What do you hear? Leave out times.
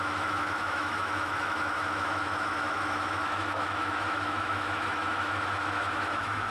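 Metal lathe running with a steady hum and whine.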